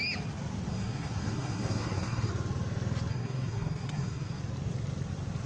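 A steady low drone like a small engine running. Right at the start there is a short, high, wavering squeal from the infant macaque.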